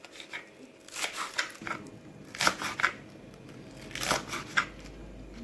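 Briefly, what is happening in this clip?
Kitchen knife slicing spring onions on a plastic cutting board.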